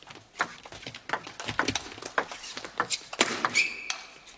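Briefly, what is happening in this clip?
Table tennis rally: the celluloid ball clicking back and forth off paddles and the table in a quick run of sharp taps.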